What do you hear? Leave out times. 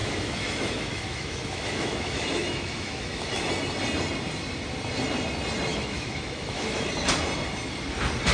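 Long freight train of container wagons rolling past.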